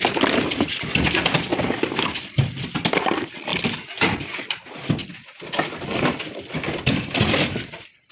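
Tarkwa flat stone slabs clattering and scraping against one another as they are pulled from a stacked truckload and set down, a steady run of irregular knocks and scrapes. It drops away briefly near the end.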